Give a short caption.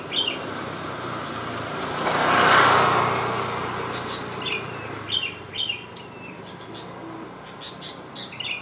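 Sooty-headed bulbul singing short chirped phrases in a few separate bursts.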